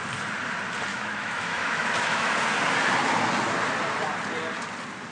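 A car passing on the street, its tyre and engine noise swelling to a peak about two and a half seconds in and then fading.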